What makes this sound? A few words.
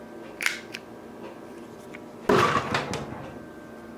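key stab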